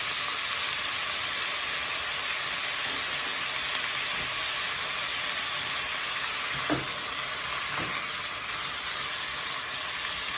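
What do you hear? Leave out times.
Beef and diced onion sizzling steadily as they fry in oil in a pot, stirred with a spatula. A few short knocks of the spatula against the pot.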